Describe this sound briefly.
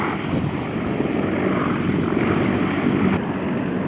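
CH-53E Super Stallion heavy-lift helicopters running loud and steady, rotor and turbine noise as one hovers and lifts away with a vehicle slung underneath. The sound changes suddenly a few times as the footage cuts between shots.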